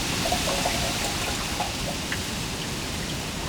workum: lieuwe klazes leane - the city, the country & me: canal drain
canal drain, wind-blown reed, young coots and other birds
the city, the country & me: june 22, 2015